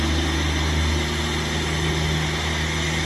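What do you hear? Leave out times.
Steady low mechanical hum, like a motor running, over an even hiss.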